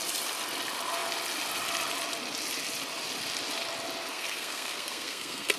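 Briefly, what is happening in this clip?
Butter and pieces of pork fat sizzling in a hot cast iron potjie pot, a steady sizzle full of small crackles and pops.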